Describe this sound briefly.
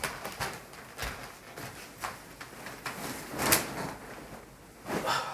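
A person lying down on a bed.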